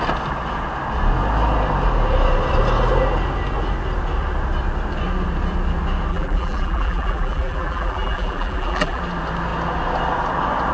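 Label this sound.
car engine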